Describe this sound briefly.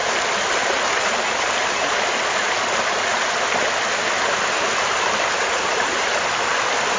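Shallow, rocky creek running over a riffle: a steady rush of water.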